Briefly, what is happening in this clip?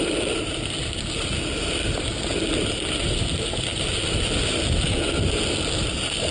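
Steady rolling noise of a wheeled rig pulled by a dog team over a gravel road, with wind buffeting the microphone and a few irregular low thumps from bumps or gusts.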